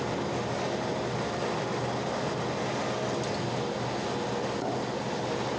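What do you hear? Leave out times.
A heavy meat cleaver chopping quail carcasses on a wooden chopping block: about five sharp chops at uneven gaps, over a loud, steady mechanical drone.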